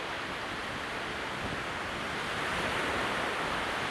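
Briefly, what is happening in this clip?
Small sea waves breaking gently along a distant waterline across flat sand at very low tide.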